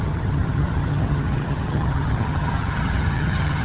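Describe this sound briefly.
Car driving along at speed, heard from inside: a steady low rumble of road and engine noise.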